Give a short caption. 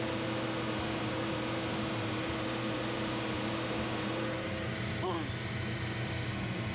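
Diesel engine of a heavy equipment machine running at a steady speed, a constant hum with a fixed whine over it.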